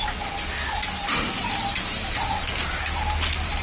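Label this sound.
fire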